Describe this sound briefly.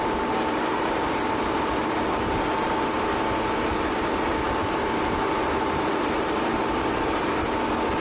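Train running at steady speed: a continuous rumble with a steady whine.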